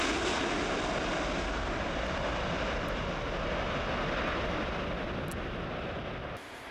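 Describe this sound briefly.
Airliner's engines growing louder as it passes close.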